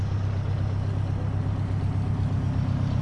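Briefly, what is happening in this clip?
The 1974 White Road Boss's 8V71 two-stroke Detroit Diesel running hard and steady with the truck chained down.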